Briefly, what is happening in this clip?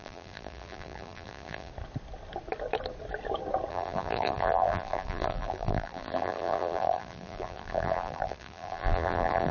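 Water heard underwater through a camera's housing: a muffled sloshing and swirling that swells up several times, with a few sharp clicks.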